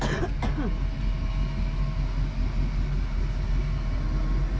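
Motorboat engine running steadily at low speed as the boat is steered out through a channel, with a brief louder sound with a falling pitch near the start.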